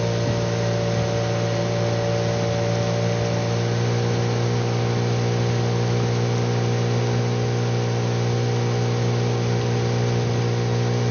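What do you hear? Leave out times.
A small boat's outboard motor running steadily at cruising speed, a constant drone.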